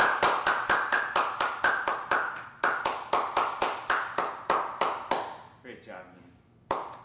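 A few people clapping by hand, about four claps a second, dying away about five and a half seconds in, followed by a short burst of a few more claps near the end.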